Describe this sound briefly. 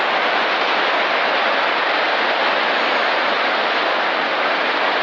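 Ocean surf washing along a rocky shore, heard as a steady, even rush of water with no separate wave breaks standing out.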